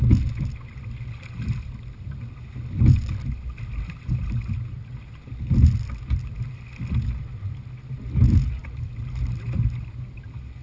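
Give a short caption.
Little River Marine Heritage 18 sliding-seat rowboat being rowed at a steady pace.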